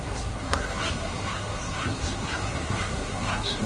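An animal calling in a series of short, rising squeaky notes, several a second, over a steady low rumble.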